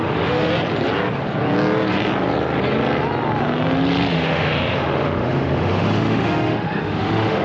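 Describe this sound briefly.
Off-road race car engines revving hard on a dirt course, their pitch rising and falling with the throttle.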